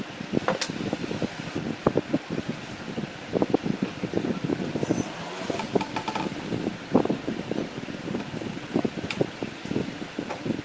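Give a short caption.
PVC pipe tubes of a homemade finderscope being handled and slid together by hand: many short, irregular light knocks and rubs of plastic against plastic and the table, over a steady background hum.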